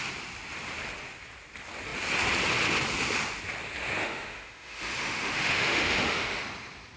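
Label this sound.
sea waves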